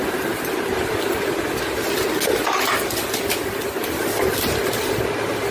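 Clear plastic bag wrapping crackling and rustling as it is pulled and torn off a toy excavator, with a short run of sharp crackles about two seconds in and another about four seconds in, over a steady background hum.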